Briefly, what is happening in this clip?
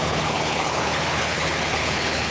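Light airplane's piston engine and propeller droning steadily in cruise, heard from inside the cabin along with a constant rush of airflow noise.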